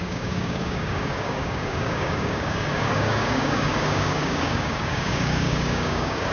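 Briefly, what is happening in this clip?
Steady street traffic noise, with the low hum of passing vehicle engines rising and falling.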